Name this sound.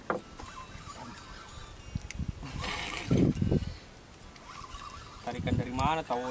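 voice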